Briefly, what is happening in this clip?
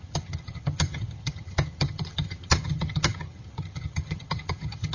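Typing on a computer keyboard.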